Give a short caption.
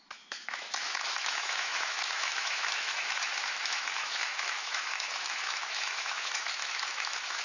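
Audience applause in a concert hall.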